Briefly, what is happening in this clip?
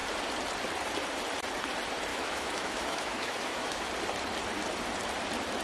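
Waterfall: a steady rush of falling water, an even hiss with little low rumble and no breaks.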